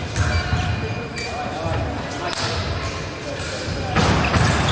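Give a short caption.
Busy fencing-hall din, echoing: footwork stamps and blade clacks from bouts on the pistes, mingled voices and short high beeps.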